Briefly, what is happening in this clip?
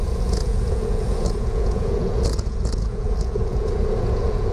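Wind rushing over a GoPro action camera's microphone on a racing bicycle at speed, loud and continuous, with a steady hum underneath and a few faint ticks.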